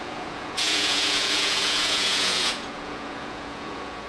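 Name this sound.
compressed air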